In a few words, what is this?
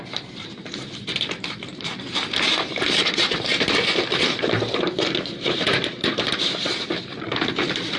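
handling noise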